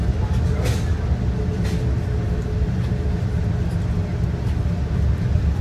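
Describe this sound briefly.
Amtrak passenger train heard from inside the coach while moving at speed: a continuous low rumble and rattle of wheels on the rails.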